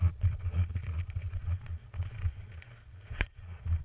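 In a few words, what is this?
camera handling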